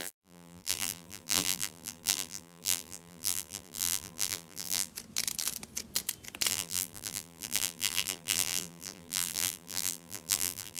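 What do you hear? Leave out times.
Slime being kneaded, stretched and pressed by hand, making a dense run of small clicks and pops.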